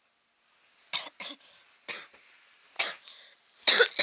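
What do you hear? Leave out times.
A person coughing.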